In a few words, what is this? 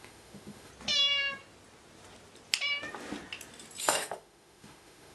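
cat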